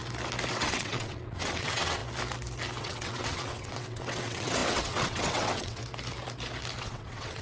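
White plastic poly mailer bag being pulled open and crinkled by hand, then the clear plastic bags of football shirts inside rustling as they are lifted out. The rustling is loudest about four and a half seconds in.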